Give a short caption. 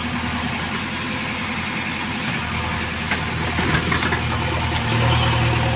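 JCB 3DX backhoe loader's diesel engine running steadily while the backhoe arm works.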